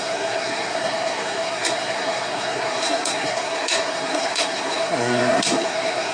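Tektronix R7704 oscilloscope's power supply fan running with a steady hum and whine, over which front-panel pushbutton switches click about six times as they are pressed. The switches are not catching and releasing properly.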